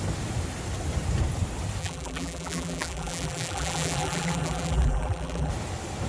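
Rush of breaking waves and wake water around a Pogo 12.5 sailboat running fast before heavy following seas, under steady wind buffeting on the microphone. Two faint ticks come near the middle, the water hiss swells about two-thirds through, and a hard low gust on the microphone follows soon after.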